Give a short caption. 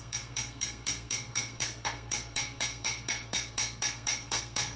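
Hammer tapping a glued joint home.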